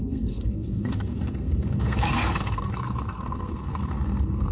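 Radiator drain petcock being twisted open by hand, with a short scrape about one and a half seconds in. A thin stream of coolant then starts to run out of it. A steady low rumble runs underneath throughout.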